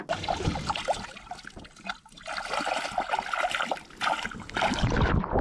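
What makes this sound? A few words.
water splashing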